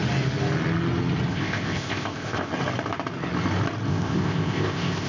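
Several compact demolition derby cars' engines running and revving together, with a quick cluster of sharp knocks and bangs about two to four seconds in as the cars hit one another.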